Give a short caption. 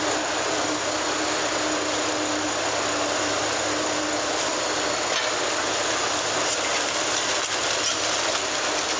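Liebherr tracked hydraulic excavator demolishing a building: its diesel engine runs steadily under a continuous crunch and clatter of breaking masonry and falling rubble, with a few sharper knocks.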